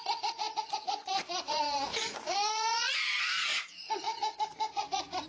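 Rapid, high-pitched laughter in quick repeated "ha-ha-ha" pulses, with a brief rising squeal about halfway through; it breaks off abruptly near the end.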